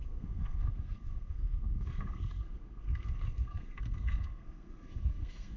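Water lapping and sloshing against the hull of a small wooden outrigger canoe at sea, with an irregular low rumble of wind on the microphone and light rustling of the net being handled.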